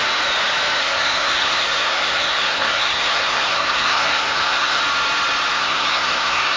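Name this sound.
circular saw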